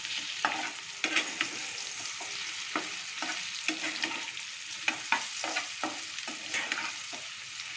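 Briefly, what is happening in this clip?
Radish slices sizzling as they fry in oil in a non-stick wok, with a metal spatula scraping and clacking against the pan as they are stirred.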